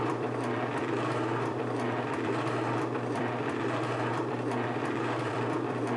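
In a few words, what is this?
juicer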